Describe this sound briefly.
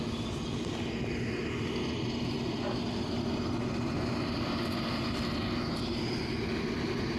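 Steady engine drone.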